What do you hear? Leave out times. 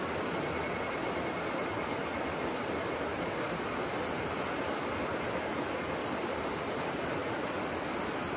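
Steady rushing of stream water pouring into a rocky pool, with a steady high-pitched hiss over it.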